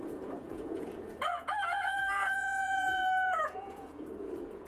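A rooster crows once, loud, with a broken rising start and then one long held note that stops suddenly, over the low, continuous cooing of pigeons.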